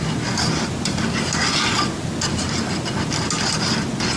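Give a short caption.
Metal whisk stirring and scraping around an enamel saucepan of hot soya milk thickened with cornflour, in quick, uneven rubbing strokes.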